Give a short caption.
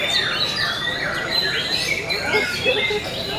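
Caged white-rumped shamas singing at once: a dense, overlapping chorus of whistles and chirps with no pause.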